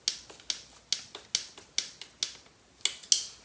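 Small hex driver turning a screw into a plastic RC car shock tower and transmission case: a steady run of short sharp clicks, about two a second, then a dull knock near the end as the tool or part is set down.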